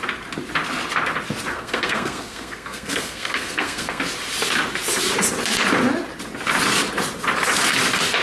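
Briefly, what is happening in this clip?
A large folded paper template being unfolded and opened out, rustling and crackling on and off.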